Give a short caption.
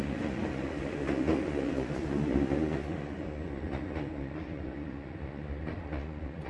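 Electric train heard from inside, running on the rails.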